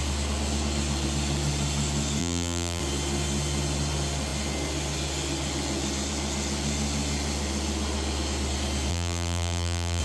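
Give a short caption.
Dual-action car polisher with a foam pad running steadily on black car paint, working polish to remove holograms.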